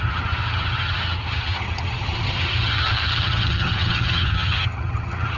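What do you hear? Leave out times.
Wind buffeting a GoPro HERO4 microphone in paraglider flight.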